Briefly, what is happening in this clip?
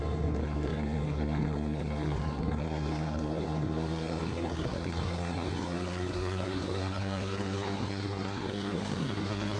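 1972 short-stroke Norton 750 Commando parallel-twin engine at racing revs, heard from on board.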